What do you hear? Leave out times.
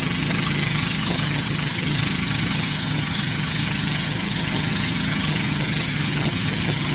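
Small boat engine running steadily under way over a constant hiss.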